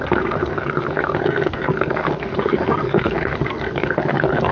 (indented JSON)
{
  "title": "Craighead Avenue Park, Glasgow, Glasgow City, UK - Hydrophone Recording of Molendinar Burn",
  "date": "2015-06-26 20:00:00",
  "description": "Underwater hydrophone recording of Molendinar Burn where it enters Craighead Avenue Park as a small waterfall.",
  "latitude": "55.88",
  "longitude": "-4.19",
  "altitude": "73",
  "timezone": "Europe/London"
}